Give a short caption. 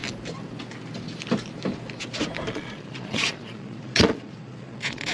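A knife slicing through a roll of breakfast sausage on a paper plate into thick patties: scattered short scrapes and taps.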